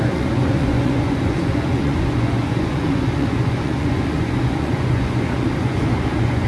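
Cabin noise of a Boeing 777-300ER taxiing with its GE90 engines at low power: a steady low drone that holds level throughout.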